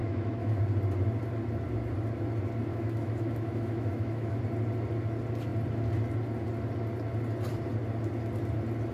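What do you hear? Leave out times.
Sliced shallots, garlic and chillies frying in a little oil in a wok: a soft sizzle over a steady hum, with a few light knocks of the wooden spatula.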